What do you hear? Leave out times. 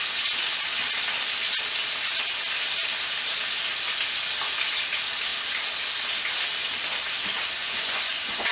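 Pieces of chicken frying in a pan, a steady sizzle.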